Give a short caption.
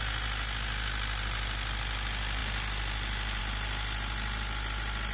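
Dongfeng DF-404 tractor's diesel engine running steadily under load, driving a rotary tiller through the soil.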